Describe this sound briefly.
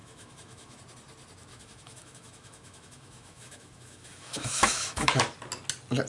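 Prismacolor coloured pencil rubbing softly on paper as it blends, a faint steady scratching.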